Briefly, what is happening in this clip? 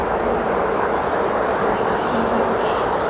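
Honeybees buzzing in a steady hum around a brood frame lifted out of an open hive, under a steady low rumble.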